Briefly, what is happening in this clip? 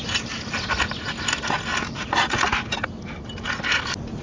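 Cleaver and hands working roast pork with crispy crackling on a wooden cutting board.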